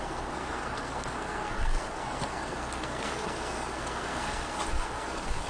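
Heavy tow truck's engine running steadily, with a few low bumps about two seconds in and again near the end.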